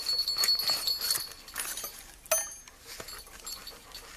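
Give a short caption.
Rustling of a fabric pouch and light clinks of thin stainless plates as a folding camping stove is slid out and handled.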